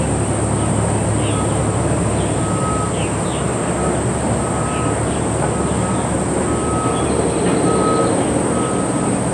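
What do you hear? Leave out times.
Backyard ambience: insects, like crickets, droning steadily on one high note, with scattered short bird chirps and a low background hum.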